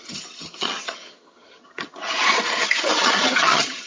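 Polystyrene foam packaging squeaking and scraping as a toy RC buggy is pulled out of its moulded foam insert: a short stretch of rubbing, a pause, a click about one and a half seconds in, then a longer stretch of squeaky scraping.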